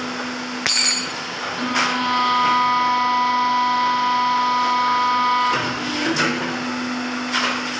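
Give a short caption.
Hydraulic press's electric motor and pump running with a steady hum.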